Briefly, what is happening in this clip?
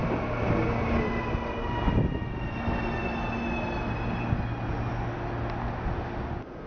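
CPTM series 8500 electric multiple-unit train running at a station platform.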